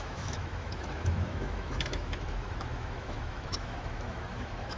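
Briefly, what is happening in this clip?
Light metallic clinks and taps of hand tools working on a diesel engine, over a steady low rumble.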